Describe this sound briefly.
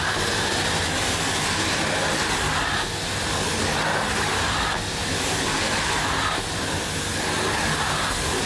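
Numatic Nuvac VNR200 tub vacuum cleaner's 620 W motor running at full suction with the hose vent closed, its floor nozzle pushed back and forth over short-pile carpet so that the suction note swells and dips with each stroke.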